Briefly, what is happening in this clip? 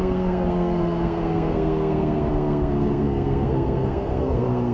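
Motorcycle engines riding in traffic.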